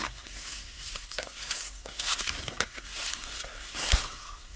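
Footsteps and rustling in dry leaf litter as people move about and handle things, in scattered short scrapes and crackles, with one sharp knock about four seconds in.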